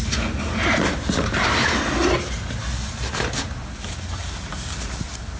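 Unboxing handling noise: a cardboard gift box being opened and its non-woven fabric dust bag rustling as it is moved, with a sharp knock about a second in. Quieter scattered rustles follow over a faint low hum.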